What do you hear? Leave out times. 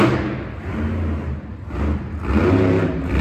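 Zombie monster truck's supercharged V8 revving hard again and again as it drives and jumps the dirt track.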